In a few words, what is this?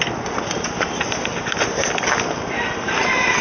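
birds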